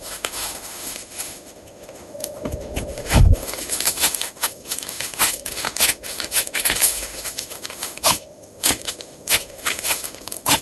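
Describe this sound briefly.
Hands kneading and pressing glossy slime: a dense, irregular run of sticky clicks, pops and crackles as the slime squishes and pulls away from the fingers.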